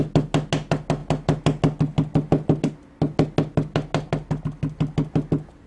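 Dye ink pad tapped rapidly against a rubber stamp mounted on an acrylic block to ink it, a quick, even patter of about seven knocks a second. It breaks off briefly about two and a half seconds in and stops just before the end.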